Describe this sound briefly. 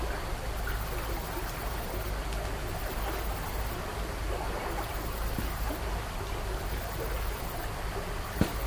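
Dead air of an overnight outdoor recording: a steady rushing hiss like a running stream over a low hum.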